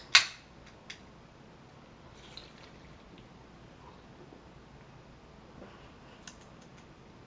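A carbonated energy-drink can being cracked open: three sharp clicks in quick succession right at the start and another smaller click just after, followed by faint sounds of drinking.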